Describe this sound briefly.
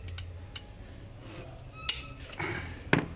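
Metal tools clinking and knocking against a dismantled car engine's block and crankshaft: several sharp separate strikes at irregular moments.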